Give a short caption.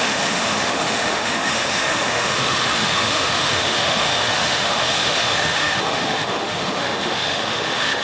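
Boeing 747-400 freighter's four turbofan engines at high thrust as the jet rolls down the runway past and away from the listener.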